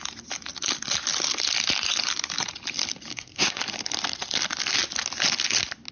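Foil wrapper of a 2007 Playoff Contenders football card pack being crinkled and torn open by hand: a dense, continuous crackle full of sharp crinkles, easing briefly near the end.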